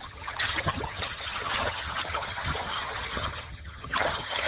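Shallow muddy paddy water splashing and sloshing as a woven bamboo fish trap is pushed and plunged through it, with a few dull thumps. The splashing drops off briefly just before the end, then picks up again.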